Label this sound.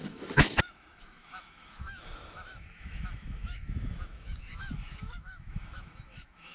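shotgun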